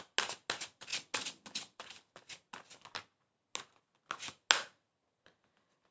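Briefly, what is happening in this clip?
A deck of cards being shuffled by hand.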